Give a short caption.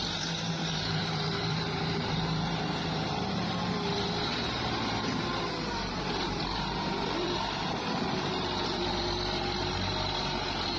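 Farm tractor's diesel engine running steadily as its front loader works laterite fill soil.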